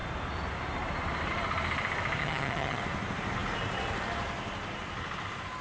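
Passenger boat's engine running steadily under way, a pulsing low rumble under water and wind noise; it begins to fade near the end.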